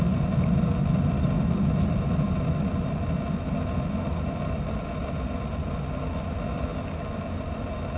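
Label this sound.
engine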